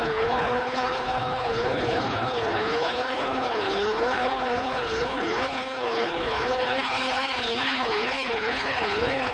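A high-revving pulling-vehicle engine under load, its revs bouncing rapidly up and down.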